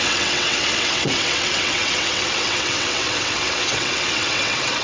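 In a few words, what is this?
car engine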